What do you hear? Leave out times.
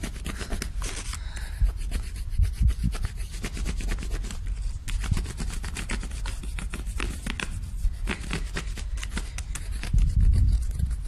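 Wax crayon scribbled rapidly back and forth on paper: a steady scratchy rubbing made of many quick strokes.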